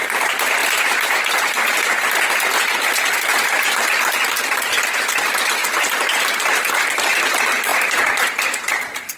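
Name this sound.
audience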